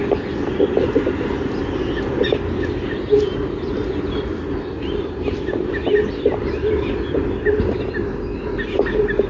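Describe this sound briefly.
Birds calling.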